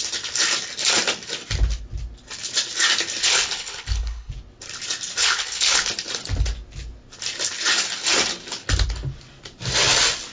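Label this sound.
foil wrapper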